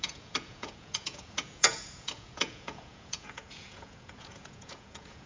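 Ratchet wrench clicking in short strokes as it turns a motorcycle's rear axle adjuster bolt to take up drive chain slack. The clicks come a few a second, the loudest about two seconds in, and thin out after about three seconds.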